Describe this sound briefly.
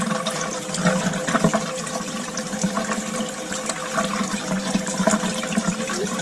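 Water rushing from a purge hose into a bucket of water, splashing and sputtering unevenly as air is bled out of a hydronic boiler system; the spurting and bubbling show there is still a lot of air in the system. A steady hum sounds underneath.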